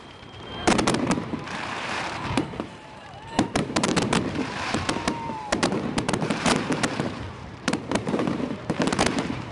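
Aerial fireworks display: shells bursting with sharp bangs that come in clusters every couple of seconds, with crackling between them.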